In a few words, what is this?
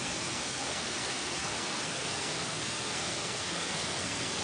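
rain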